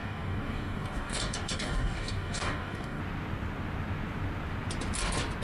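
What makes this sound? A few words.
cabinet door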